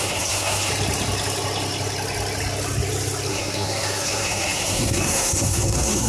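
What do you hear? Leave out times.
Nissan Fuga 350GT's 3.5-litre VQ35DE V6 idling steadily with the bonnet open.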